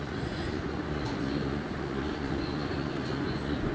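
Steady low rumble and hiss of background room noise, with no distinct events.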